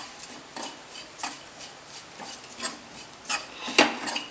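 A spoon scraping and stirring onions and spice powders around a metal kadai in irregular strokes, the loudest near the end, as the powders roast in the pan.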